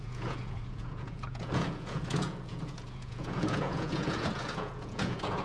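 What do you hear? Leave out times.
A vehicle engine idling with a steady low hum, under repeated clanks, knocks and scrapes of scrap being handled.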